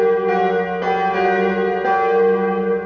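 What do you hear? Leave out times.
Church bells ringing.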